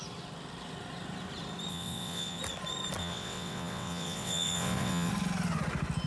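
Motorcycles approaching on a dirt track, the nearest passing close by in the last two seconds with a loud, rapidly pulsing exhaust. A brief high ring sounds just before it passes.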